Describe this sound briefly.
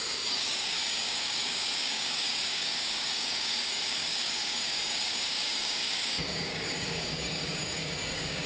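Aérospatiale Gazelle helicopter's Turbomeca turboshaft engine running steadily on the ground, a jet-like rush with a high whine.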